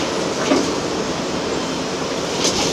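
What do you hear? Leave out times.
Large hydraulic excavator's diesel engine running steadily while digging hard rock, with three sharp knocks of the bucket on rock.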